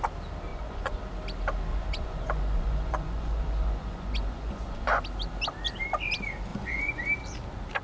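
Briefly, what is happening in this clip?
Serama hen clucking in short repeated clucks.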